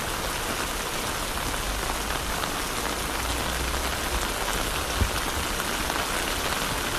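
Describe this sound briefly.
Steady rain falling, an even, dense patter of drops with no break.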